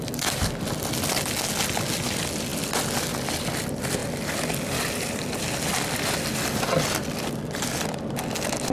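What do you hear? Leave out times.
Thin plastic bag crinkling and crackling as it is handled and pulled off a camcorder.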